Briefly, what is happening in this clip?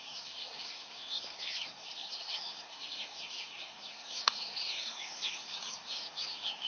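Wild birds chirping and singing, many quick high calls overlapping, over a faint outdoor background.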